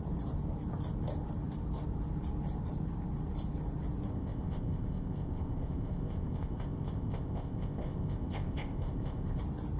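Rabbits chewing fresh leafy greens: faint, crisp crunching, several quick bites a second.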